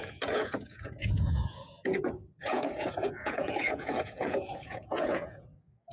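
Thin wooden boards being snapped apart by hand and knocked against each other: a run of sharp cracks, splintering and wooden clatter, with a low thud about a second in.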